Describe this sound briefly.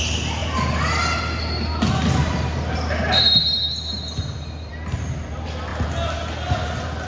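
A basketball bouncing on a hardwood gym floor, with players' voices calling out and echoing in the large hall.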